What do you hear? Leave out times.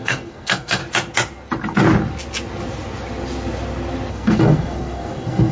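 Ball-peen hammer striking metal at the CV joint of a Jeep Wrangler JK front driveshaft: a quick run of sharp taps.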